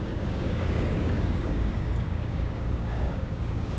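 Steady low rumble of truck engines and passing street traffic at a road-works site.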